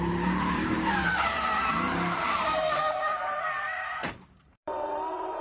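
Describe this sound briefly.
A burst of TV-static noise with a steady tone.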